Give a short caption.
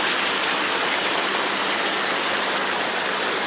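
Floodwater gushing from several pump discharge hoses into a drainage ditch, a steady loud rushing and splashing.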